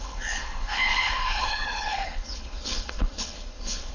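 A rooster crowing once, a call of about two seconds, with small birds chirping around it. A single sharp knock comes about three seconds in.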